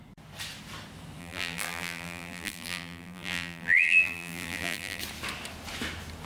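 A short high whistle about halfway through, quickly rising in pitch and then held for a moment, among light scattered clicks and rustles.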